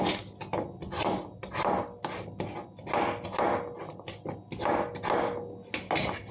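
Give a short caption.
A kitchen knife chopping a raw carrot into chunks on a cutting board.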